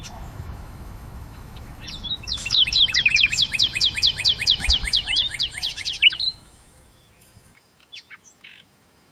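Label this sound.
bird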